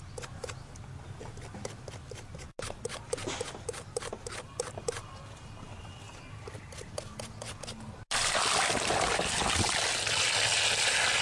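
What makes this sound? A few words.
water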